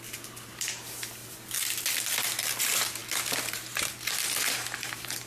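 Wrapping paper being torn and crumpled off a gift box by small hands, in a run of irregular rips and crinkly rustles that starts about one and a half seconds in.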